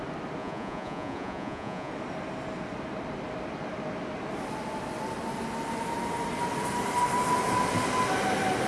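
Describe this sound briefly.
EN77 electric multiple unit running along the platform. Its traction gear whines in several steady tones that drift slowly in pitch over the rumble of its wheels on the rails.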